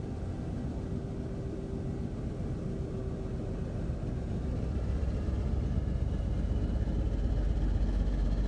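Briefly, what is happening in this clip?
CP class 1400 diesel locomotive running slowly past with its train, its engine's deep rumble growing loudest as it passes close, with a faint rising whine as it gathers speed.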